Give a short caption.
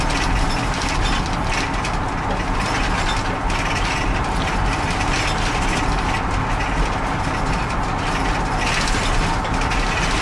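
Road and engine noise inside a moving vehicle's cabin: a steady rumble with constant small rattles and clicks.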